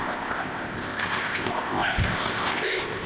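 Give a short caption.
Ice hockey play.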